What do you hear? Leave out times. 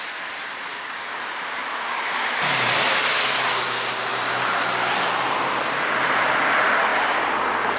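Cars driving past on a wet road, a steady engine hum with tyre noise that swells as they pass.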